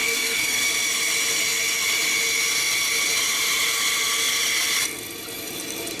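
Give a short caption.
Bandsaw cutting through a wooden board.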